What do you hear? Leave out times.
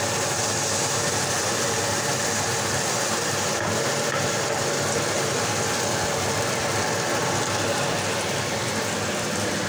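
Carrot pancake batter frying in liquid margarine in a frying pan: a steady sizzling hiss.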